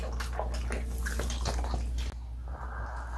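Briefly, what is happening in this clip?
A pug chewing and smacking on a homemade dog cookie, a run of quick wet mouth clicks over a steady low hum. The pug is eating greedily, gulping it down with little chewing.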